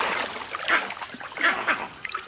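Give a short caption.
Shallow muddy water splashing and sloshing irregularly as crocodiles thrash while tearing at an impala carcass.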